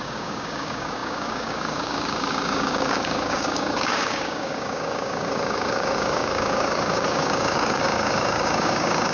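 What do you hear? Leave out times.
Citroën C5 X7's 2.0 HDi (RHH, DW10CTED4) four-cylinder turbodiesel idling steadily, heard close up in the open engine bay.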